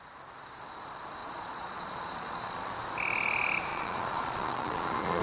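Forest ambience with frogs calling, fading in from silence. A steady high-pitched note holds throughout, and one short call stands out a little past halfway.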